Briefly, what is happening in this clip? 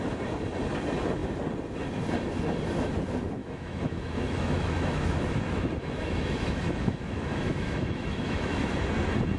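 Norfolk Southern diesel locomotives passing close with engines running.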